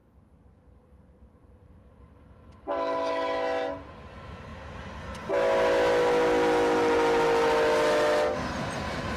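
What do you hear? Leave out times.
BNSF ES44C4 lead locomotive's air horn sounding three blasts as the train approaches.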